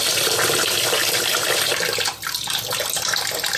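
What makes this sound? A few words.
water tap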